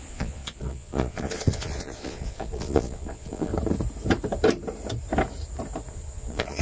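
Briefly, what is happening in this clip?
Irregular metallic clicks, taps and scraping of a spanner on a small 10 mm nut and bolt being fitted by hand, with hands rubbing against hoses.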